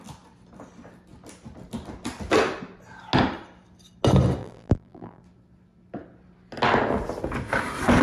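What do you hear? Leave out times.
Irregular wooden knocks and clunks as a split hardwood floorboard is worked loose with a chisel and rubber mallet, the pieces knocking against the floor. There are a few scattered hits.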